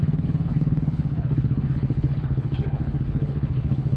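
A motorcycle engine idling steadily, a low pulsing note that holds the same pitch throughout without revving.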